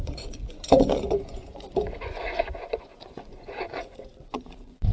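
Scattered knocks and clatter of a chain and hook being handled on a load of logs, over a low rumble. Near the end a loud, steady motor hum cuts in abruptly, from the truck crane's 12 V electric winch.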